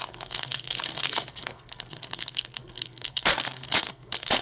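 A pack of 2017 Panini Optic football cards being torn open by hand: the wrapper crinkles and crackles as it is pulled apart, with three sharper, louder cracks about three to four seconds in.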